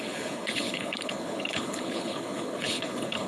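Portable butane cassette stove burning after being lit: the gas flame runs with a steady rushing noise under a few sharp clicks.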